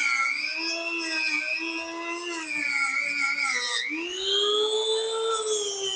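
Older corded Dremel rotary tool running at high speed with a round abrasive wheel sanding carved wood, a steady high-pitched whine. The pitch sags a little as the wheel is pressed into the wood. About three and a half seconds in it dips sharply, then climbs higher and slowly eases back down.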